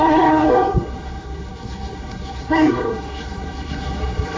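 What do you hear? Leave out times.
Multi-chime diesel train horn on a snowplow train.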